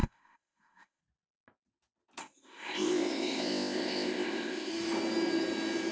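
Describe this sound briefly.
A few quiet clicks and taps.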